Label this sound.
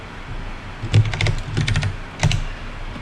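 keyboard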